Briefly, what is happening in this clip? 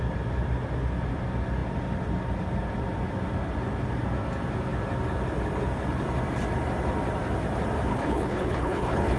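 Large 1995 Poreba heavy-duty engine lathe running under power.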